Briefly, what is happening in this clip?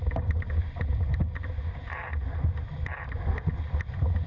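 Strong wind buffeting the boat-mounted camera's microphone as a loud, steady low rumble. Over it, water rushes and splashes against the hull of a Cherub dinghy sailing fast downwind under spinnaker.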